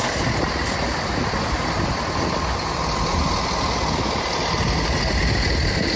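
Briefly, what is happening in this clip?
West Midlands Railway Class 170 Turbostar diesel multiple unit running past along the platform line, a steady rumble of underfloor diesel engines and wheels on rail.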